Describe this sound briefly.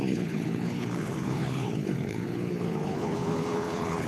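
Several underbone motorcycle engines racing at once, revving hard, with their pitch rising and falling continuously as the riders accelerate and ease off.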